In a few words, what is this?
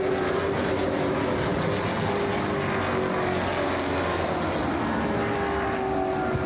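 race cars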